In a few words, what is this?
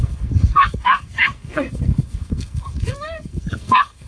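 puppy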